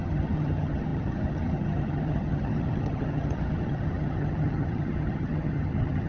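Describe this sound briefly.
Steady low rumble of background noise with a faint hum, unchanging throughout.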